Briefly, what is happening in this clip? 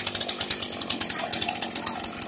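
Gas chainsaw running at idle, its engine making an even, fast pulsing.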